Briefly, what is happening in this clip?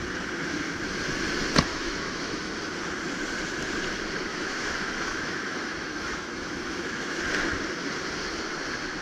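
Whitewater rapids at high flow, about 3500–4000 cfs, rushing and breaking around a kayak in a steady roar of water.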